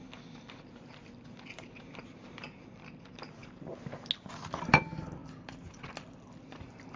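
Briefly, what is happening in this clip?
Close-miked eating of pork-and-rice soup: a ladle stirring broth in a metal pot, broth sipped from a spoon, and chewing. Spoon and chopsticks clink against the pot and bowls now and then.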